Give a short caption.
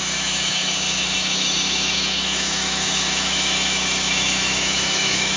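Wood-Mizer portable band sawmill running, its band blade sawing through a squared log to cut 1x8 boards: a steady machine drone with the hiss of the cut.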